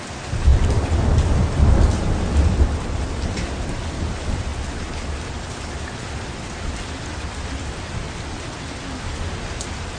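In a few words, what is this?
rumble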